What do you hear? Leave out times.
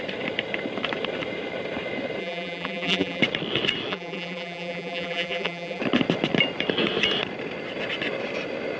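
Hitachi Class 803 electric multiple unit running slowly past: a steady high whine under two stretches of irregular clicking and clattering.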